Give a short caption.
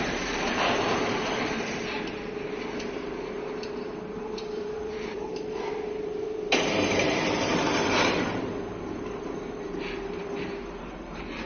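A gantry crane handles a bundle of concrete railway sleepers.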